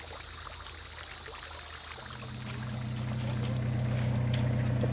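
Water trickling into a garden pond. About two seconds in, a steady low mechanical hum comes in and grows louder.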